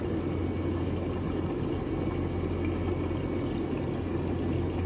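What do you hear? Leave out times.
Aquarium water circulation: water steadily pouring and splashing into the tank over a constant low pump hum.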